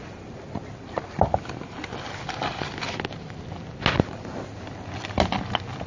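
Three sharp knocks, about one, four and five seconds in, the first the loudest, with faint scuffing and crackling between them.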